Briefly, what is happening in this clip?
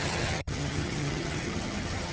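Fountain jets splashing steadily into their basins, a continuous rush of falling water, with people's voices and low city traffic underneath.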